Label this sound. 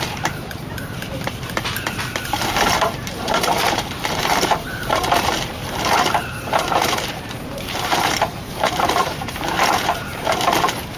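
lathe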